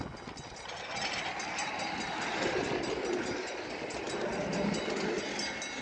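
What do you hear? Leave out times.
A rail vehicle running on track: a noisy rumble that swells and eases.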